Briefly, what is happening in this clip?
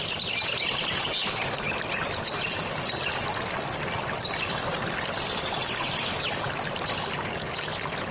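Mountain waterfall falling from a height and splashing into its pool, a steady rushing of water. Over it, birds call in several short bursts of quick repeated chirps and trills.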